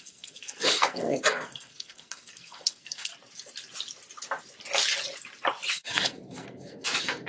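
Chicken strips frying in a nonstick skillet, with a run of sharp scrapes and knocks as a utensil stirs them against the pan; the loudest clusters come about half a second in and again about four and a half seconds in.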